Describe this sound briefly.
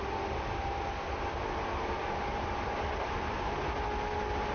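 Seibu 2000 series electric train running, heard from inside the car: the traction motor and gear whine climbs in pitch as the train picks up speed, over a steady rumble of wheels on rail.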